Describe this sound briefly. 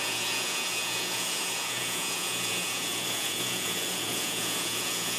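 Table saw running and ripping a thin strip off the edge of a board fed along the fence. The blade cuts steadily through the wood over the motor's even hum.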